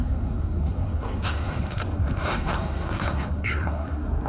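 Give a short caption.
A steel timing chain and cam sprocket clinking lightly as they are handled and fitted over an LS engine's crank sprocket: scattered small metallic clicks and rattles.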